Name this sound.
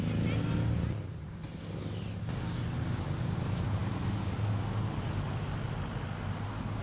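railcar engine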